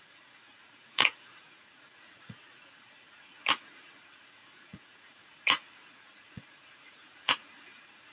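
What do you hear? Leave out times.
Computer mouse button clicking: seven short, sharp clicks at uneven intervals, some with a softer release click just after, over a faint hiss.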